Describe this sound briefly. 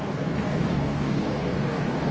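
A fan running steadily: an even rush of air with a low hum.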